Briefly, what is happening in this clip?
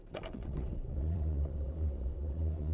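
The 1984 Renault 18's 1397 cc Cléon-Fonte cast-iron four-cylinder engine running with a steady low hum.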